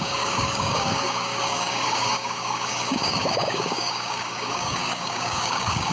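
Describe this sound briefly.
Thin water jets from a perforated PVC pipe spraying into a fish tank: a steady splashing trickle.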